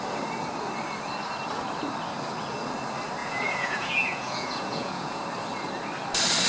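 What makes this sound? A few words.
steam locomotive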